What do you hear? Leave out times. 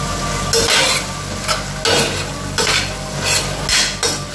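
Chicken strips sizzling in a stainless steel frying pan.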